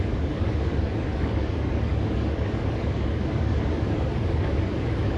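Combine harvester cutting corn, heard from inside the cab: a steady drone of the engine and threshing machinery, heaviest in the low end.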